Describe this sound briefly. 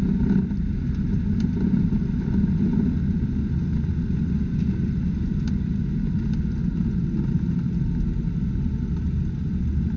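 Cessna 210's six-cylinder piston engine and propeller heard from inside the cabin, a steady drone with rushing air, during touchdown and the landing roll. A few faint clicks or bumps sound along the way.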